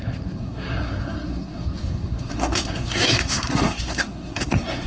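Metal clicks and short scrapes as a new brake pad is worked into the caliper bracket's spring clips on a 2008 Ford F-250 rear brake. A few separate clicks come in the second half, the sharpest near the end.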